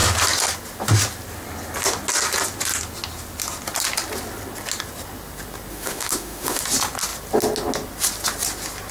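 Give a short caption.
Close handling noises on a tabletop: first-aid packets in paper and plastic wrappers rustling and crinkling, and small items set down with light clicks.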